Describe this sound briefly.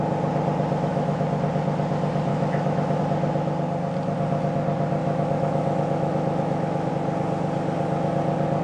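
Steady mechanical hum of the ferry MV Armorique's machinery: a low drone with several held tones that change level a few times.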